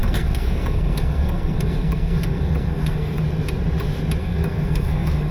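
Dodge pickup truck driving on a snow-covered road, heard inside the cab: a steady low rumble of engine and tyres, with faint scattered ticks.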